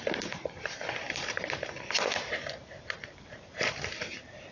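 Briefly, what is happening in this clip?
A sheet of paper being folded and creased by hand: irregular rustling and crinkling with sharp little crackles, coming in bursts with brief pauses.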